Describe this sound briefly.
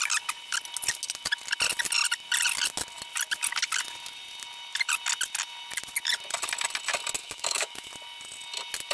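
Irregular light metallic clinks, ticks and scrapes of small exhaust-clamp hardware and hand tools being picked up, handled and set down on a concrete floor.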